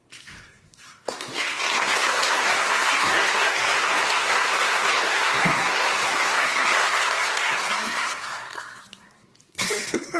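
Audience applauding. The applause starts about a second in, holds steady, and dies away a second or so before the end.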